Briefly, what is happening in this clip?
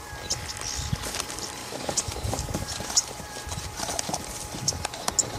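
Two young male waterbuck sparring: faint, irregular clicks and clacks of their horns knocking together, with hooves scuffing on dry ground.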